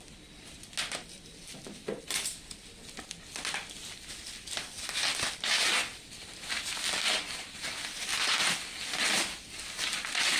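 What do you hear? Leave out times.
Plastic packing wrap being pulled and crumpled by hand, crinkling and rustling in irregular bursts.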